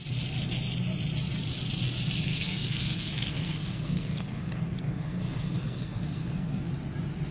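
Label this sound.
garden hose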